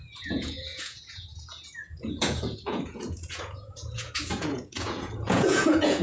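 Gear being handled and set down on gravel: scattered clatters, knocks and crunching footsteps, with the loudest rattle and scrape near the end.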